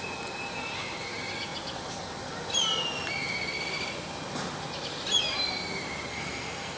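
A small puppy whining: several high, drawn-out cries that fall in pitch, coming in three groups.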